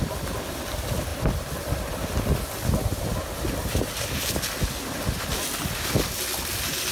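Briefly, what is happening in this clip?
Wind buffeting the microphone.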